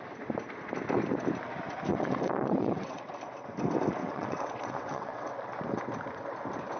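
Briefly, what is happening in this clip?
Rustling and scuffing from a handheld phone moving about and the filmer's steps on a dirt track.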